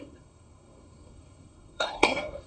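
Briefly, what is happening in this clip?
Glass lid of a covered serving dish clinking as it comes off.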